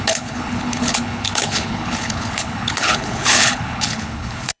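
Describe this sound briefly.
Handboard tricks on a rough-topped picnic table.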